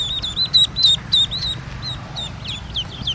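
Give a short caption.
Newly hatched Pekin ducklings peeping.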